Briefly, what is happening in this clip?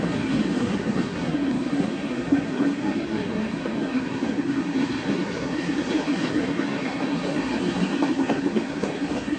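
Freight train cars (boxcars and tank cars) rolling past on steel rails, with a steady low hum under the wheel noise.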